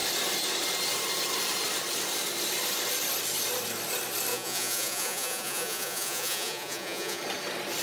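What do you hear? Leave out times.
A tool abrading or cutting wood in one steady run.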